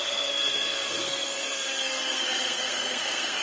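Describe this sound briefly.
Electric hand mixer running steadily with a high motor whine, its beaters whisking cake batter in a bowl.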